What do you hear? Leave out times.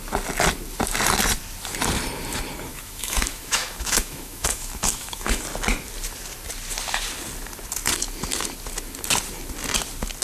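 Kitchen knife chopping vegetables on a plastic cutting board: sharp, irregularly spaced strikes with crinkling and rustling between them.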